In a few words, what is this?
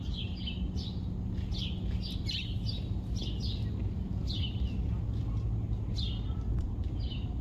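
house sparrow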